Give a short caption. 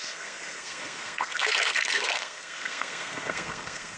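Steady rush of a shallow, rocky river.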